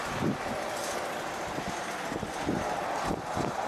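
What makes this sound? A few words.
traffic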